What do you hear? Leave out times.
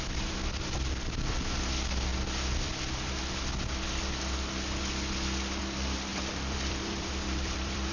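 Jon boat's outboard motor running steadily under way, with water rushing past the hull and wind on the microphone.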